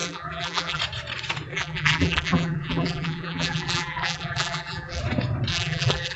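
A small metal trowel and fingers scraping and rubbing across a cement surface in many quick, irregular strokes.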